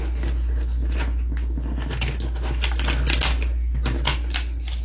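Light, scattered clicks and taps of small objects being handled on a tabletop, over a steady low hum.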